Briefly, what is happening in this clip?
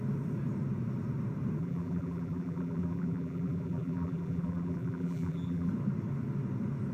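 Steady, even rumble of a moving vehicle, heard from inside it.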